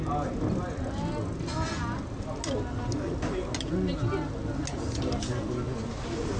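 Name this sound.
tongs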